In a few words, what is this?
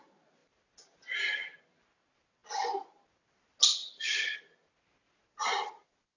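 breathing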